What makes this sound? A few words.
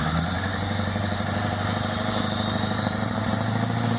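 pickup truck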